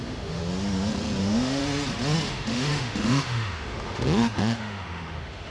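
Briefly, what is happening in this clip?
Youth dirt bike engines revving up and down, their pitch rising and falling with throttle and gear changes.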